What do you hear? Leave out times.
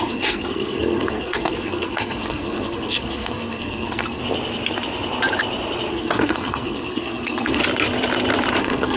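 Close-up eating and drinking: scattered sharp clicks, knocks and clinks of a glass and a bottle being handled, with mouth sounds of drinking and eating.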